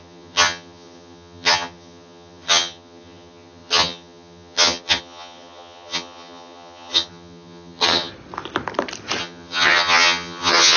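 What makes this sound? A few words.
slime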